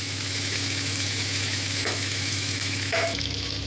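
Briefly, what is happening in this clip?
Sliced onions, garlic and whole spices sizzling in hot oil in an aluminium pressure cooker, stirred with a steel spoon that scrapes and clicks against the pot now and then.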